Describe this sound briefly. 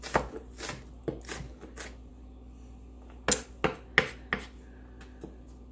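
Kitchen knife dicing a red onion on a wooden cutting board: sharp knocks of the blade on the board, coming in quick runs of strikes with pauses between them.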